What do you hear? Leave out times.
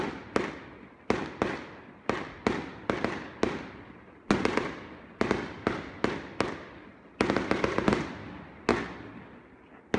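Aerial fireworks exploding in rapid, irregular succession.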